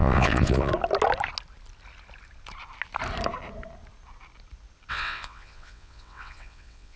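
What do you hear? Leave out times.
Water gurgling and sloshing around a camera held at and under the sea surface, with scattered sharp clicks and knocks. Several louder rushes of water swell and fade.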